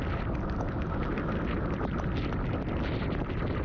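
Loud wind buffeting the microphone on a boat under way at sea, a steady, heavy rumble with the boat's engine and water noise underneath.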